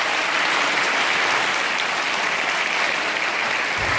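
Audience applauding steadily, a dense even clapping, with a low thump near the end.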